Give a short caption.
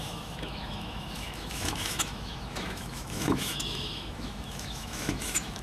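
Long butcher knife slicing a smoked tri-tip on a wooden cutting board. The cuts are quiet, with a few sharp knocks of the blade against the board.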